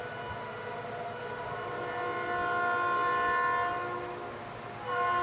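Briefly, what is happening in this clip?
Multi-note air horn of an approaching train.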